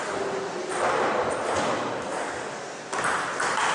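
Table tennis ball being hit back and forth in a rally, sharp clicks off the bats and table, over murmur from people in the hall.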